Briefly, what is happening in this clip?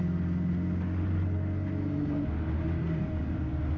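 Can-Am Maverick X3 RS side-by-side's turbocharged three-cylinder engine running at a steady cruise, heard from a camera mounted on the vehicle.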